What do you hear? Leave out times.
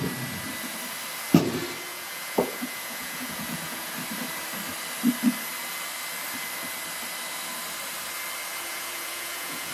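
A steel trowel scraping level the wet foam concrete in a block mould, a quick run of irregular strokes.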